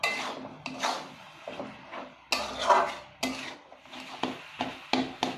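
Long metal spatula stirring and scraping a grated-coconut filling against an aluminium kadai, in repeated strokes about two a second.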